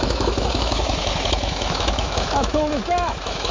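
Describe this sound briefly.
The Flying Millyard's hand-built 5000 cc V-twin, built from Pratt & Whitney Wasp aero-engine cylinders, idling steadily through its straight-through fishtail exhaust, a fast, even run of heavy firing beats.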